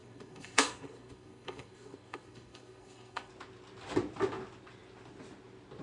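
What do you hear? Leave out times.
Kitchen handling noises: scattered clicks, knocks and rustles as a container is moved and set down on the counter.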